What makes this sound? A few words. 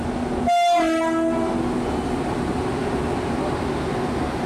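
train horn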